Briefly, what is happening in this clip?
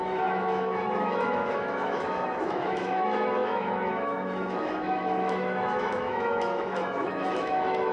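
Church bells rung full-circle in the English change-ringing style, a steady, unbroken stream of bell strokes following one another in even rhythm.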